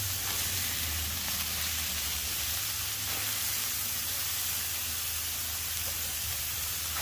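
Ground-beef burger patties and sautéing onion, jalapeño and garlic sizzling steadily on a hot gas flat-top griddle, over a low steady hum.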